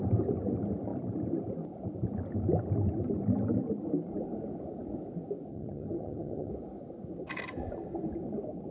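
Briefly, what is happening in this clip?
Underwater reef ambience as a bumphead parrotfish grazes coral.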